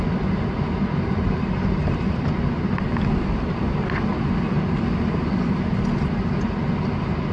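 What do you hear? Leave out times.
Steady low engine rumble of the vehicle carrying the camera, heard from on board.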